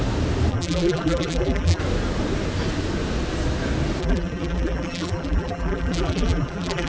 Pl. des Terreaux, Lyon, France - Place des Terreaux
Lace des Terreaux la fontaine les passants...
30 September, 13:10